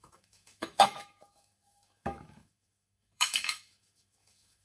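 Sheet-metal air filter cover being taken off and set down: separate metal clinks, the loudest about a second in with a short ring, another just after two seconds, and a brief rattling clatter about three and a half seconds in.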